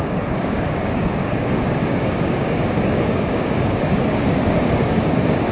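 Ocean surf washing steadily on the beach, a continuous low rushing noise.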